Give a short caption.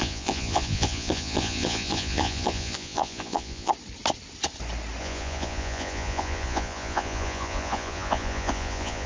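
Wooden pestle pounding garlic and chili in a wooden mortar.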